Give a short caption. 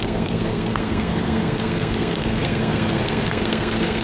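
Kato E233 Chuo Line model train running along the track.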